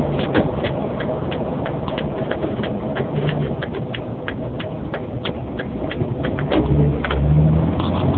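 A car's turn signal clicking inside the cabin, about three ticks a second during the turn, stopping a little over six and a half seconds in, over a low steady hum of engine and road noise.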